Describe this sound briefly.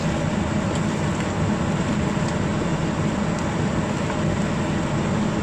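A steady hum, with a pot of tomato and zucchini sauce simmering on the stove while a wooden spatula stirs it, tapping the stainless-steel pot faintly a few times.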